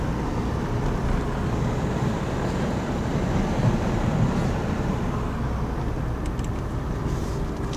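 Steady low rumble of a car on the move, heard from inside: engine and road noise running evenly with no change.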